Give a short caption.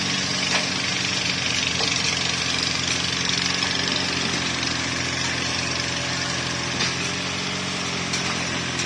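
Mini excavator's diesel engine running steadily, with a constant hiss over it.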